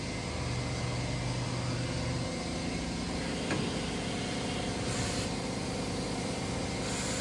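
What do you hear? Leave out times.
CNC router running its program, the gantry and head traversing the table: steady motor tones that change pitch with each move, over a constant hum.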